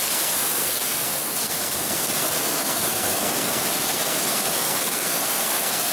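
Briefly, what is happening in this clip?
Small ocean waves breaking and washing over the shallows.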